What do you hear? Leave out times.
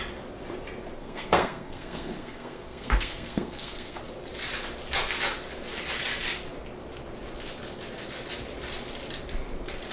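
Trading cards and packs being handled on a table: soft rustling swishes and light clicks and knocks.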